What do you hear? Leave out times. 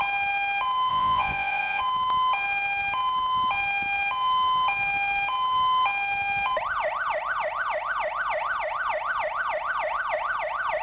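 Star 1142 fire engine's siren cycling through its tones.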